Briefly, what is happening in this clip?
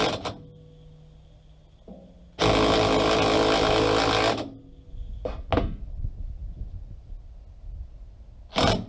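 DeWalt cordless impact driver hammering, turning a bead breaker's screw through a long extension to force the tire bead off the rim. It runs in two short bursts.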